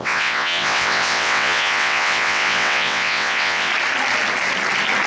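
Audience applauding, breaking out suddenly just after the start and holding steady and loud.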